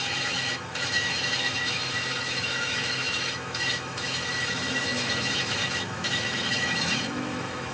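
A power tool spins a small abrasive disc on a long mandrel, grinding down the repaired patch on a tractor engine block: a continuous rasp over a steady high motor whine. The grinding breaks off briefly about four times, near a second in, twice around four seconds and again near six seconds.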